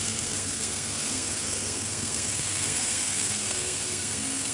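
A whole squid and beef sausages sizzling on a hot grill pan: a steady, even hiss.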